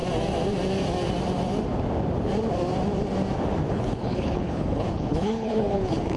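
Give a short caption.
Two-stroke single-cylinder engine of a 2003 Yamaha YZ125 motocross bike revving hard under race throttle, its pitch rising and falling again and again as the rider shifts and rolls off and on the throttle.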